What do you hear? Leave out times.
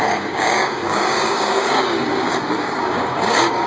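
Grave Digger monster truck's supercharged V8 engine revving hard in repeated rising and falling bursts as the truck wheelies and jumps.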